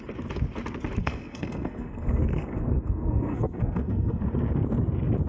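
Mountain bike descending a rough trail: tyres rumbling over rocks, with frequent knocks and rattles from the bike, and wind buffeting the microphone.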